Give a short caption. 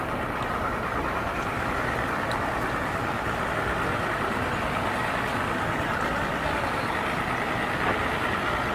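Outboard boat motors idling, a steady low engine hum with wash and background noise over it.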